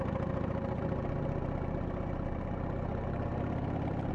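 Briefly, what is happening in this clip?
Harley-Davidson Sportster 883's air-cooled Evolution V-twin running under way, its exhaust going out through a tapered muffler with the baffle fitted.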